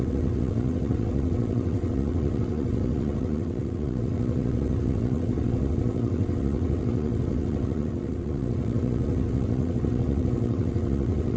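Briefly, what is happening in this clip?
Top-loading washing machine on its spin cycle, the tub spinning at speed: a steady motor hum with a low, evenly pulsing throb beneath it.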